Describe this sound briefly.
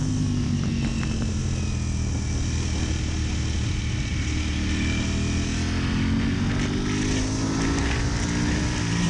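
Sport motorcycle engine running hard at racing speed, its pitch rising and falling again and again as the rider accelerates, shifts and brakes, with a rush of wind noise behind it.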